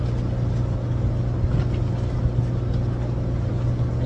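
Steady low electrical hum of the room's running aquarium equipment, with a few faint light clicks and crinkles of plastic fish bags being handled.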